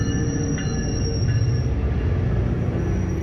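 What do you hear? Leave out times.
GO Transit MP40PH-3C diesel locomotive and its double-deck coaches pulling into a station platform, a loud steady rumble.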